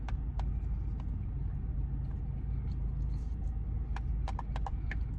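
A steady low hum inside a closed car, with a few small clicks early on and a quick cluster of sharper clicks about four to five seconds in.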